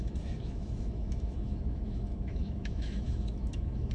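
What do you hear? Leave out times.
Steady low rumble of a car cabin, with faint scattered clicks and light scrapes from a plastic food container and utensil as sausage gravy is spooned onto a biscuit.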